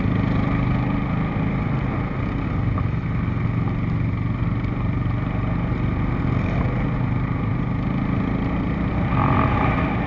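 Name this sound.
ATV engine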